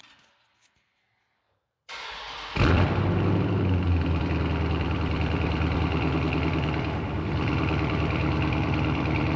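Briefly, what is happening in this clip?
A 2021 Dodge Charger Scat Pack's 6.4-litre 392 Hemi V8 is remote-started through its rear exhausts.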